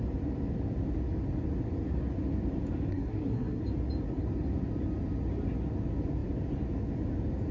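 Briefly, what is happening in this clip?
Steady cabin roar of an Airbus A320's CFM56-5B turbofan engines and rushing airflow, heard from inside the cabin beside the wing on final approach to landing.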